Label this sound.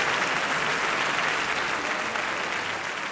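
applause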